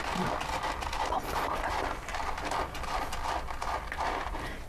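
Irregular light scratching and tapping of a kitten's paws digging in a litter box.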